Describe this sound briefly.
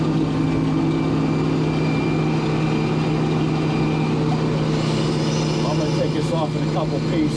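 Circular sawmill running with a steady low drone, its large circular blade sawing a white pine log. The sound turns harsher and brighter in several stretches while the blade is in the wood.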